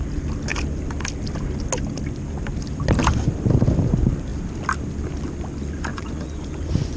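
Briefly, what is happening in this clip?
Small waves lapping and slapping against a paddleboard's hull, giving irregular sharp clicks and splashes.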